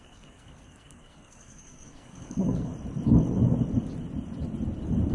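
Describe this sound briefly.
Thunderstorm: a deep roll of thunder dies away.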